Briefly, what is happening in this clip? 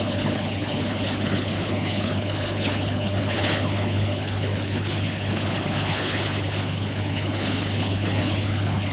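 Steady low hum under an even wash of noise from an aquarium room's running filtration pumps and air conditioning.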